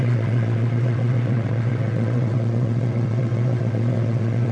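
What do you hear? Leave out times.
KitchenAid Superba KAWS850LT1 top-load washing machine spinning its basket.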